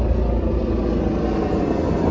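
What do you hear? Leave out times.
Low-flying helicopter passing over.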